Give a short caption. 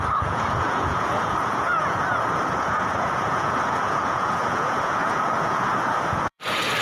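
Shallow river water rushing steadily over flat rock rapids.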